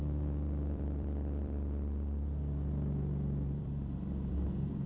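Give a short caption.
A DC-3's two radial piston engines running at take-off and climb power, heard from inside the cabin: a loud, steady low drone.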